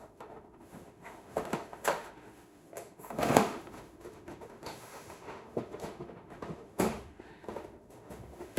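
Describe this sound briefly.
Small cardboard accessory boxes being handled and opened by hand: scattered scrapes, taps and knocks of cardboard.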